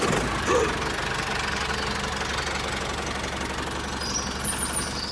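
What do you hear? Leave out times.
Small engine of a DIY mini tractor running steadily.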